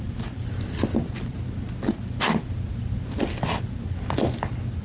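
A metal fork clicking and scraping in a plastic salad container: about half a dozen short, sharp taps spread over a few seconds, one a little longer about two and a half seconds in, over a faint steady low hum.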